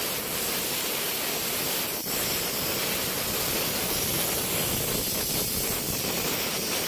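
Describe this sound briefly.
Plasma torch on a CNC gantry cutting machine cutting through steel plate: a loud, steady hiss of the plasma arc and gas jet.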